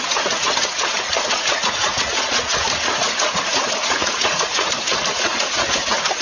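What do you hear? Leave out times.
Water splashing and churning without a break as a dog paddles its front paws rapidly in a plastic tub of water.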